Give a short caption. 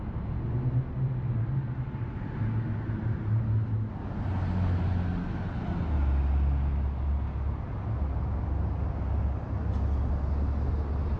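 Downtown street traffic.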